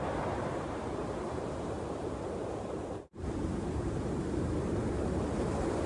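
Ocean surf washing up over a cobble beach and breaking waves, a steady rushing noise that grows a little stronger toward the end, with a low rumble of wind on the microphone. It drops out suddenly twice, briefly, about a third of half a second in and about three seconds in.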